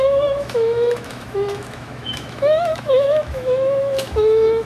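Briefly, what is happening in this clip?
A boy singing a tune without clear words in a string of short notes whose pitch wavers and slides, with a few sharp clicks between them.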